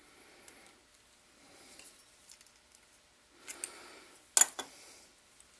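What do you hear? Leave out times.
Thin copper sheet handled and pressed over the steel jaws of a three-jaw lathe chuck: irregular light clicks and taps of metal on metal.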